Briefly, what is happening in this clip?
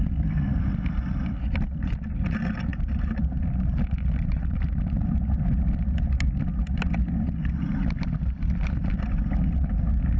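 Mountain bike riding down dirt singletrack, heard from a bike-mounted action camera: a loud, steady low rumble of wind on the microphone and tyres rolling on dirt, with scattered short knocks and rattles as the bike goes over bumps.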